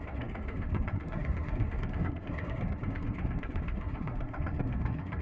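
Motorboat engine running steadily with a fast, even chugging.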